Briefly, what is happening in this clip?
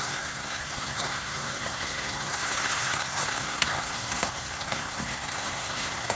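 Shrimp and green beans sizzling in a garlic sauce in a frying pan, stirred with a metal spoon that scrapes and clinks against the pan.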